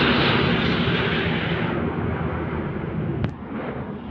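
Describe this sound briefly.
Road traffic: heavy diesel trucks and motorbikes passing, with a steady low engine hum.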